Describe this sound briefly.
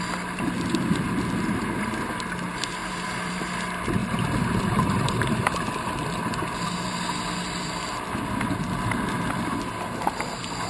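Scuba diver's breathing heard underwater through the camera housing.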